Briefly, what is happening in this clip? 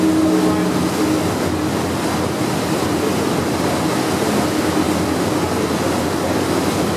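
Staten Island Ferry's engines running under way.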